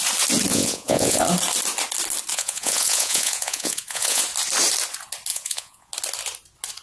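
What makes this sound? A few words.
plastic bag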